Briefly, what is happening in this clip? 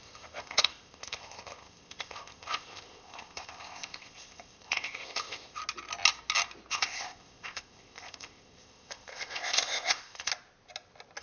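Metal parts of a Driver Line 1 HP single-phase electric motor knocking and clicking as the stator housing and end bells are fitted together by hand.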